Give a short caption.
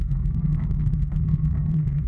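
Steady low road rumble of a ride along a rough asphalt road.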